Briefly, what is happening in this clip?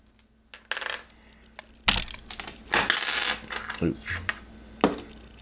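Toy excavator model being pulled apart and its parts set down on a wooden table.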